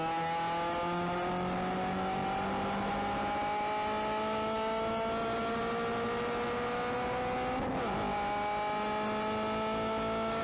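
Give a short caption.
Subaru BRZ race car's 2.0-litre flat-four boxer engine heard from inside the cabin.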